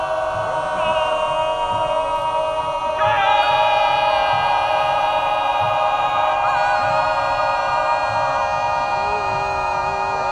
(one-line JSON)
{"title": "Tempelhofer Feld, Berlin, Deutschland - Tempeltofu excerpt #2", "date": "2012-08-18 15:40:00", "description": "Tempeltofu, by Tomomi Adachi, composition for voices, vuvuzelas, bicycles and trombones.", "latitude": "52.48", "longitude": "13.41", "altitude": "44", "timezone": "Europe/Berlin"}